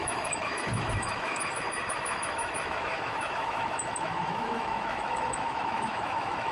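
Pillar drilling machine cutting into a steel disc: a steady machining whir with a constant tone near 1 kHz. A single low thump just over half a second in.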